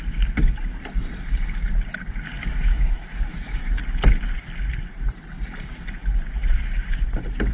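Kayak paddle strokes dipping and splashing in the water: a few separate splashes, the loudest about halfway through and two close together near the end. Under them runs a steady low rumble of wind on the microphone.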